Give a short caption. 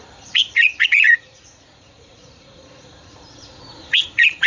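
Red-whiskered bulbul singing.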